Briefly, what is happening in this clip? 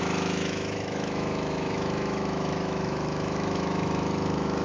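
Fishing boat's engine running steadily at an even speed, with a fast, even pulsing in its low end.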